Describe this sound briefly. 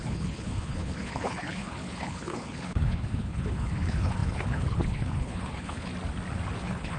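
Wind buffeting the microphone outdoors: a steady low rumble with gusts that swell and fade, and a few brief high chirps now and then.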